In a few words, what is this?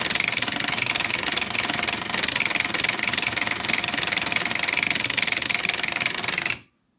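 robot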